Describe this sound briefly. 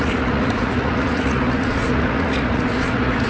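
Domestic cat purring steadily close up, a continuous low rumble, with faint rustles as the cat rubs its face against a hand.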